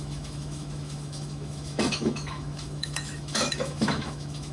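Cutlery clinking against dishes: a handful of short, light clinks starting about two seconds in, the loudest a little past halfway, over a steady low hum.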